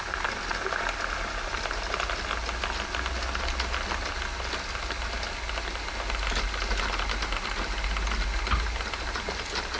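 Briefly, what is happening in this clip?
Model GWR 57XX pannier tank locomotive and container wagons running along the track: a steady motor whir with small wheels clicking and rattling over the rails.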